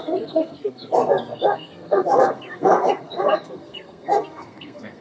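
German shepherd dog barking repeatedly in short bursts, a few barks at a time with brief gaps between.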